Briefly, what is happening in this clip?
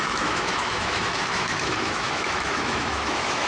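Vintage tinplate 0 gauge train running over tinplate track, its metal wheels clattering and clicking over the rail joints and points, growing louder as it comes close.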